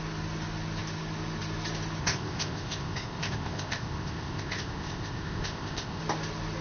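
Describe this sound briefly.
Steady low machine hum.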